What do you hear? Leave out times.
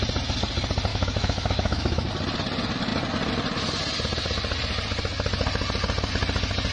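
Engine-driven homemade circular sawmill running steadily while a log of mahogany is fed along its table toward the blade.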